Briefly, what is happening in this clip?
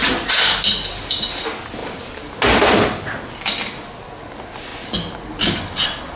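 Mechanic's tools working on a scooter engine during a crankshaft replacement: scattered metal clicks and knocks.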